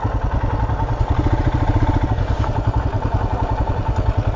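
Royal Enfield Himalayan's single-cylinder engine running at low revs, with a rapid, even thumping of about ten beats a second.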